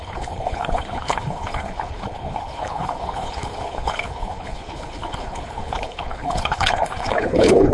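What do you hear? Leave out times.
Hydromassage whirlpool water bubbling and splashing right against the microphone.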